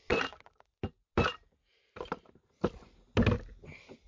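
A mallet knocking on a Lee Classic Loader's bullet-seating die, about six irregular blows, seating a 405-grain hard-cast bullet into a .45-70 case.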